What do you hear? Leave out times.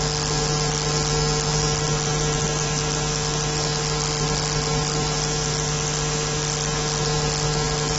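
Steady electrical hum with hiss, made of several fixed tones that do not change.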